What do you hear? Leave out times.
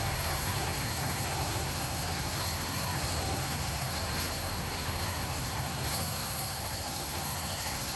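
Sawmill band saw running with a steady low drone.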